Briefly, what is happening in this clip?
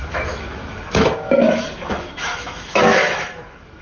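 Large aluminium cooking pots and lids clanking and scraping against each other as they are handled, with several separate clatters and sharp metal knocks.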